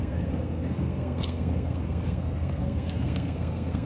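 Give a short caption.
Steady low background hum.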